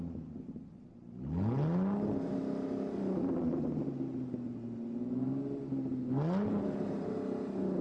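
Car engine revving: a low idle, then a steep rise in pitch about one and a half seconds in that holds and sags slightly, and a second rise near the end.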